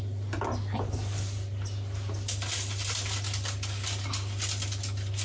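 Knife cutting through a rolled bread-dough log on a board: a soft scrape about half a second in, then a run of light clicks and taps over the last few seconds, with a steady low hum underneath.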